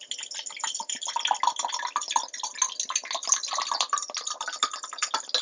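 Tap water pouring from a glass swing-top bottle into an empty glass mason jar: a steady stream of splashing into the glass.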